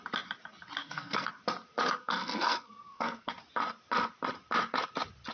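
Plastic toys being handled and moved over sandy ground: a run of irregular crunching clicks and scrapes, several a second.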